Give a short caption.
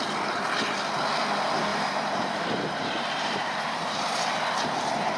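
Claas Jaguar forage harvester running under load as it chops maize and blows it into a trailer: a steady machine drone, mixed with the engine of the tractor hauling the trailer alongside.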